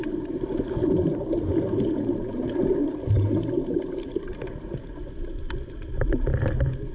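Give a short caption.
Muffled underwater sound of sea water sloshing and bubbling around a camera just below the surface, with many irregular clicks and knocks, among snorkellers kicking with fins.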